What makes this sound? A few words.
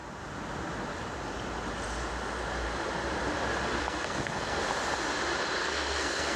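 traffic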